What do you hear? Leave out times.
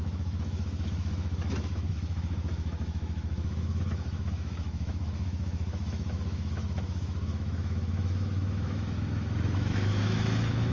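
Auto rickshaw's small engine running steadily as it drives along a rough dirt lane, with scattered knocks and rattles.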